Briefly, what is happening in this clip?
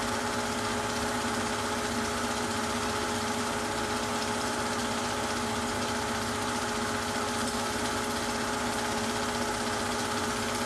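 Super 8 film projector running.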